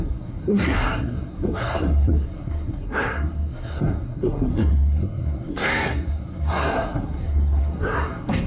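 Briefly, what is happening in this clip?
A person breathing hard during exercise.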